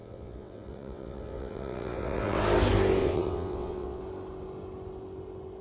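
A road vehicle passes close by: its noise swells to a peak about halfway through and fades away, over a steady low engine hum.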